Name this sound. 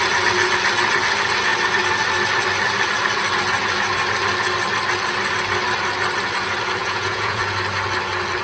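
turbine engine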